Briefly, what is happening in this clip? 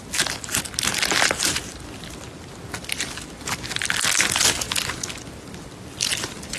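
Fingers squeezing and pinching clear slime packed with small charms and beads, making crinkly, crackling sounds in irregular bursts with brief pauses between.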